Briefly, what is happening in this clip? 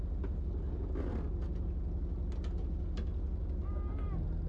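Fishing boat's engine running with a steady low drone.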